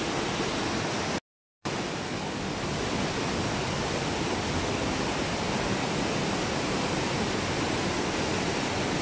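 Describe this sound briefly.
Mountain stream and waterfalls in a rock gorge: a steady, dense rush of white water.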